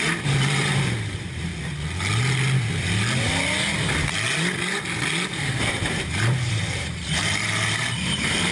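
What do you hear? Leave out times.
Demolition derby car's engine, heard from inside the cabin, revving hard and easing off over and over.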